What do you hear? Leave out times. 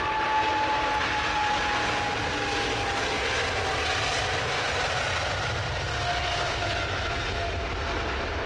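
British Airways Boeing 777's twin jet engines at takeoff power on the takeoff roll: a steady high whine over a deep rumble.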